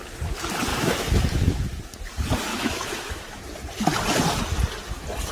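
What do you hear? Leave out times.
Wind blowing across the microphone.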